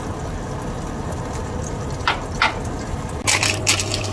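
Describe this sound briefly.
Cooking at a frying pan on an induction hob: scattered light clicks and taps of chopsticks and utensils against the pan.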